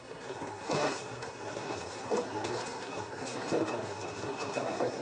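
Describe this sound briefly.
LG front-loading washing machine drum tumbling a load of wet clothes during the wash's heating phase. The motor gives a steady hum with a thin high whine, and the clothes and water slosh and thud irregularly as they drop.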